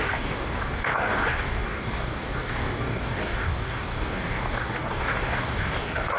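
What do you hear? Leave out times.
Short bursts of water splashing at the river's edge.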